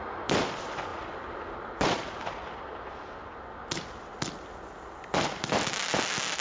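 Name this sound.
fireworks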